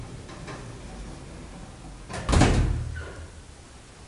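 Elevator door of a KONE traction elevator moving, ending in a loud thud with a short ringing decay about two and a half seconds in.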